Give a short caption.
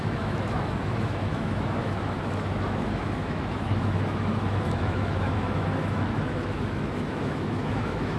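Steady outdoor city ambience on a busy plaza: a constant wash of noise with faint voices of people in the background and a low hum.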